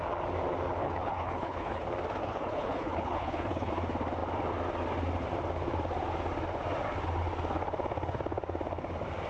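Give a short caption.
Sikorsky S-92 helicopter's rotors and twin turbine engines running steadily as it lifts off and hovers low.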